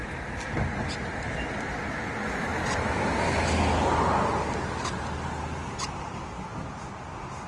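A car passing on the street, its road noise swelling to a peak about halfway through and then fading. A few short, faint high squeaks from the pig come through over it.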